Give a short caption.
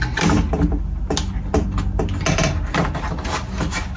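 Handling noise of a circuit board being worked loose from a metal amplifier chassis: a run of irregular clicks, knocks and rattles.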